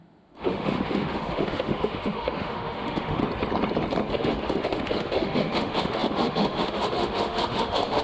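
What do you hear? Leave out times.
Electric mountain bike ridden along an old railway track over wooden sleepers and gravel ballast: a loud, steady rattle and rumble from the tyres and frame, packed with rapid knocks as the wheels cross the sleepers.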